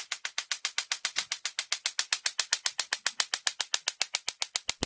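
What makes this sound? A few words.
Tesla coil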